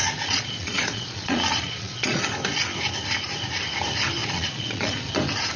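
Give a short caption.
Sugar syrup bubbling and sizzling in an aluminium wok, a steady hiss.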